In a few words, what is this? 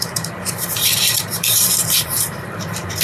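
scissors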